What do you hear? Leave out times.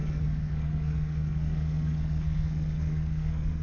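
1957 Chrysler Windsor's V8 engine cruising at a steady speed, heard from inside the cabin as an even low drone with tyre and wind noise.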